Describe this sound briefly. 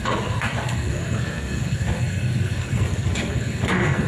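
A few sharp metal clanks and knocks as fittings are handled at a liquid-oxygen tank trailer's rear valve cabinet.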